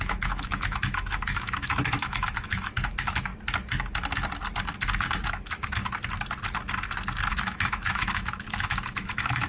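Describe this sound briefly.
Fast, continuous typing on a Fantech Maxfit61 60% mechanical keyboard with Outemu blue switches.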